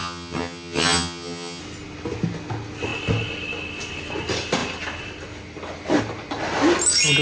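Kitchen handling sounds: scattered knocks and clatters of a drawer and utensils being moved about as a blender is got out, with a louder pitched squeak-like sound near the end.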